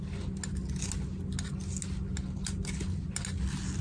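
Pliers working at the burnt, crusted tip of a soldering iron: scattered short metal clicks and scrapes, the sharpest about two and a half seconds in.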